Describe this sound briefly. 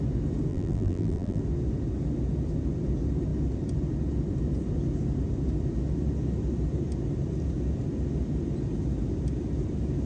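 Airbus A320neo cabin noise heard from a window seat during the climb after takeoff: a steady, deep rumble of engines and airflow.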